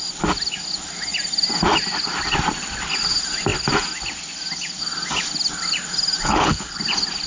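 A handful of sharp knocks, the loudest and longest about six and a half seconds in, over a high chirping that repeats about twice a second.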